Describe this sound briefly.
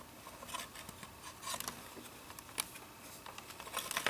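Plastic shell halves of a DJI Phantom quadcopter clicking and rubbing as the top cover is fitted onto the lower airframe.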